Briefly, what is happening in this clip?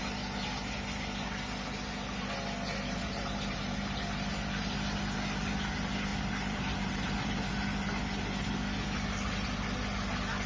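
Aquarium filter pump humming steadily, with a constant wash of moving water.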